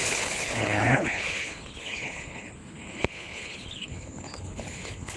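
Leaves, weeds and dry brush rustling as a person pushes through undergrowth. A short low vocal hum comes about half a second in, and a single sharp click about halfway through.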